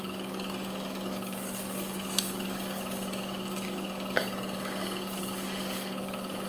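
Steady low hum with two faint clicks, about two and four seconds in, from a stainless 1911 pistol being handled.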